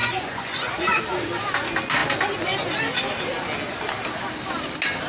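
Background chatter of many voices, children's among them, filling a busy buffet hall, with a few sharp clinks of dishes and serving utensils.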